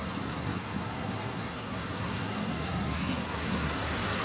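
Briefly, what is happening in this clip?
Steady road traffic noise.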